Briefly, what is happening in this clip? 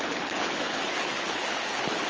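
Steady rain falling on forest foliage: an even hiss with a few sharp drip ticks.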